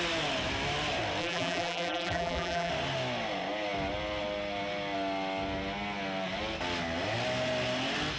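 Two-stroke chainsaw engine running hard as the saw is driven into a prop body, its pitch dipping and climbing back up about three times.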